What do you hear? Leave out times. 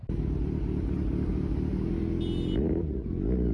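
Kawasaki Z900's inline-four engine through an SC Project full exhaust. It pulses at idle.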